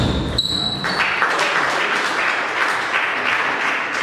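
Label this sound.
table tennis ball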